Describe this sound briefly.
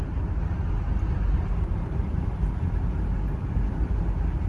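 Steady low rumble of road and engine noise inside the cabin of a Toyota Noah minivan as it drives along a bridge deck, unbroken and even throughout.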